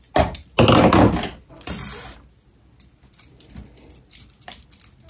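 A jade plant's root ball of soil and roots being trimmed and handled: a few rough crackling, crumbling noises in the first two seconds, the loudest about a second in, then only faint small clicks.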